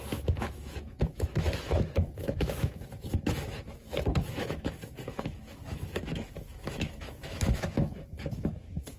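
Pizza dough being kneaded by hand in a plastic bowl: irregular dull thumps as the dough is pressed and pulled against the bowl, with the loudest thump nearly seven and a half seconds in.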